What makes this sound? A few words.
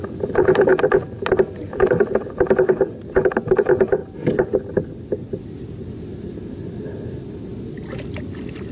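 fishing reel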